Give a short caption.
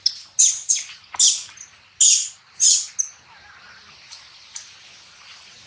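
A baby macaque squealing.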